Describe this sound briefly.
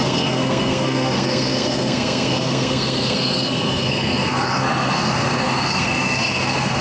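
Heavy diesel engines of crawler bulldozers and large tractors running with a steady drone.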